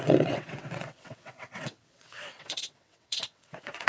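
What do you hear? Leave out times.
Cardboard shipping box being opened by hand.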